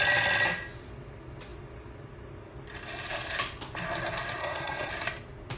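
Western Electric rotary wall telephone's bell gives one short ring, and its tone fades away over a couple of seconds. Then a run of rapid, evenly spaced clicks, about ten a second, lasts roughly two seconds, like the rotary dial clicking back after being wound.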